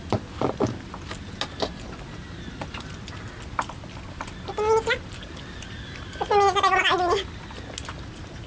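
A cat meowing twice: a short meow about four and a half seconds in and a longer one about six and a half seconds in. Faint clicks of eating by hand come in between.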